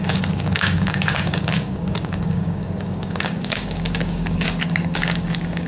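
Plastic wrapper of a Milka chocolate bar crinkling and crackling irregularly as it is handled and pulled open by hand, over a faint steady low hum.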